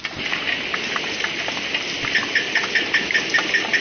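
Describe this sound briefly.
A high insect call over light rain.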